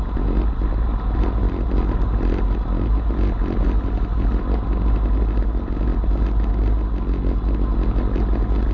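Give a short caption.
Steady, heavy wind rush on a bicycle-mounted action camera's microphone at about 45 km/h, with tyre and road noise underneath.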